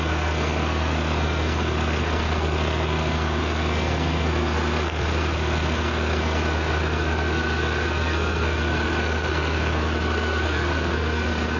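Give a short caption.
Large engine of the barge's work equipment running at a steady speed: a deep, even hum with a higher whine over it.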